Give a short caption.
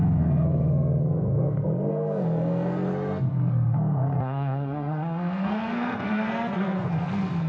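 Rally-prepared hillclimb cars racing up a mountain road through a bend, engines revved hard. Their pitch climbs and drops again and again as they shift gears and lift for the corner.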